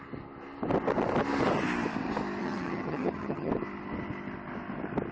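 Suzuki GS500 parallel-twin motorcycle passing at speed: the engine note builds as it approaches, drops in pitch as it goes by about one and a half seconds in, then holds a steady lower note as it moves off. Wind buffets the microphone.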